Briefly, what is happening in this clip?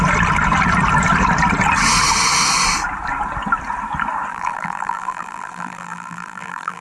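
Scuba regulator breathing underwater: several loud rushes of exhaled bubbles, each ending in a short high hiss of the regulator, with quieter stretches between breaths.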